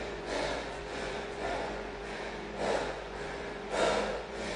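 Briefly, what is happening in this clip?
A man breathing hard.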